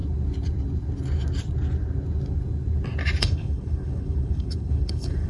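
Trading cards sliding and rubbing against each other as a stack is flipped through by hand: faint scrapes and flicks, a small cluster about three seconds in, over a steady low hum.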